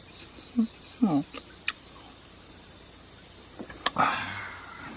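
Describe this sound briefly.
Crickets chirping steadily in a fast, even pulse.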